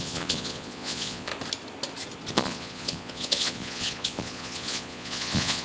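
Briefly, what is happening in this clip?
Cardboard box flaps being opened and the clear plastic bag around a new loudspeaker crinkling as it is handled, with irregular rustles and a couple of dull knocks against the box.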